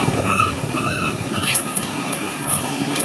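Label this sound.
monkey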